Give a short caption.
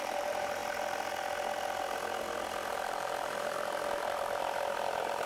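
Mafell P1CC jigsaw's 900 W universal motor running as the blade cuts a corner off a board at a 45-degree bevel.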